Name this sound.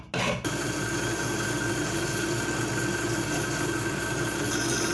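file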